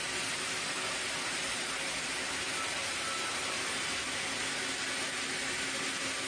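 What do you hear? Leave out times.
Large vertical band resaw ripping red meranti hardwood boards: a steady, loud hiss and hum of the running blade cutting through the timber.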